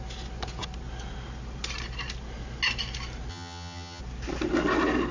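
A hand handling a plastic doll on a shelf: a few light clicks and a sharper tap about three seconds in, then a brief rustle near the end.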